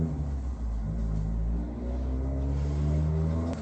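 Low engine rumble, like a motor vehicle running, its pitch slowly rising and falling, with a single click near the end.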